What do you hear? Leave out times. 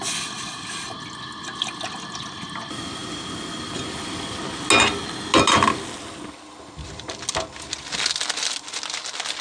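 Camp-stove cooking sounds: a small metal pot clinking on the stove grate and water pouring.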